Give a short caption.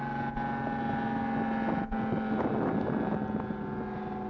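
Federal Signal 500AT civil defense siren winding down, its stacked tones sliding slowly lower in pitch. Wind on the microphone and a few clicks of an old cassette recording sound under it.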